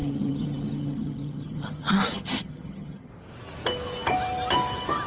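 Dramatic background score: a steady low drone, then a sudden loud burst of noise about two seconds in, then spaced bell-like mallet-percussion notes from about four seconds.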